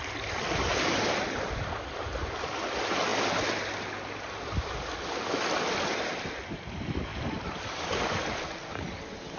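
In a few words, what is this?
waves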